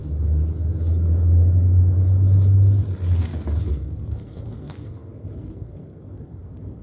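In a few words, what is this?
knife on plate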